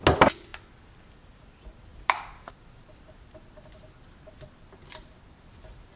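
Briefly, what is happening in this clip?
Sharp knocks and clinks of a wire dish rack and other items handled in a stainless steel sink.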